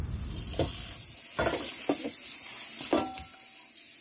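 Water splashing over freshly picked cat's ear leaves in a stainless steel bowl as a steady hiss, with a few knocks against the bowl; the loudest, about three seconds in, leaves the bowl ringing briefly.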